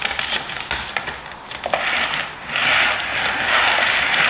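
Two plastic lazy susan turntables handled on a stone countertop. First come a few light clicks and taps of the plastic rims. Then, from about halfway in, there is a steady rushing sound as flat hands sweep across their rubber non-slip mats and turn the trays.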